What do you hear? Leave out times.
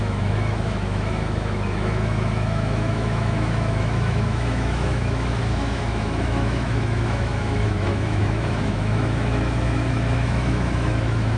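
Side-by-side UTV's engine running steadily while driving along a dirt trail, a constant low drone with rattle and wind noise, heard from the open cab.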